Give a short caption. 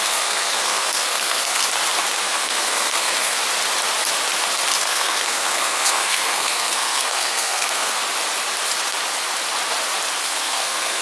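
Steady rain falling: an even hiss with frequent, irregular sharp ticks of individual drops.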